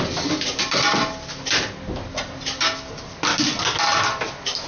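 Clear plastic food container being handled and set down on a kitchen scale: an irregular string of short plastic knocks and scrapes.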